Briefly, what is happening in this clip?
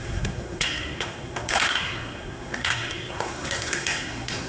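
Several scattered light clicks and taps.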